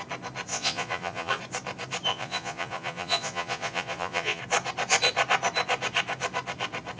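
Ghost-box sweep from the GhostTube app playing through smartphone speakers: a fast, even train of rasping static pulses, about six a second.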